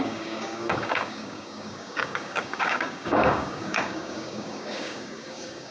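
Small plastic toys and a plastic toy basket being handled on the floor: a brief loud falling sound at the start, then scattered sharp clicks and knocks, with a louder scrape about three seconds in. It goes quiet for the last two seconds or so.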